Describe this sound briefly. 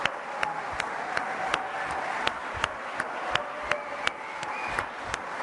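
Audience applauding.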